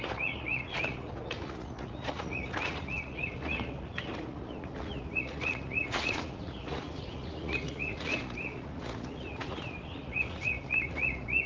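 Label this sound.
bird song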